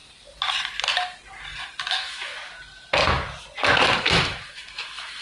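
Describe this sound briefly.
Plastic-bodied cordless drills and impact drivers being picked up, knocked together and set down on a table.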